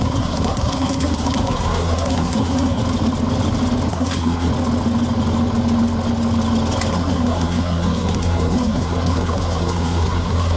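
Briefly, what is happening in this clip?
Cessna 182's six-cylinder piston engine and propeller heard from inside the cabin, throttled back during touchdown and rollout: a steady low drone.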